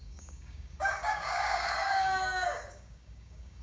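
A rooster crowing once, a single call of about two seconds that drops in pitch at the end.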